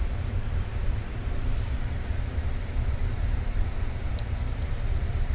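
A steady low background hum with a few faint, light clicks of metal tweezers handling small brass lock pins and a brass lock cylinder.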